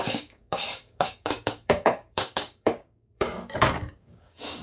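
Chopped onion being scraped off a plastic chopping board into a mixing bowl: a quick run of about a dozen short scrapes and taps over the first three seconds, then two longer, softer scrapes near the end.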